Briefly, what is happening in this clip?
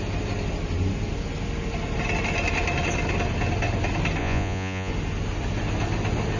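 Tugboat's diesel engine running steadily, a continuous low hum.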